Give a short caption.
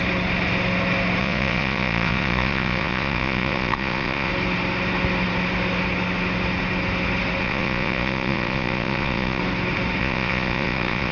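Tunnel-hull jet boat's V8 engine running at a steady pace, with water rushing along the hull.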